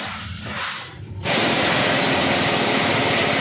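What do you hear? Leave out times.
Pneumatic air tool running in bursts on a car's front stabilizer link, a loud hiss with a fast rattle underneath.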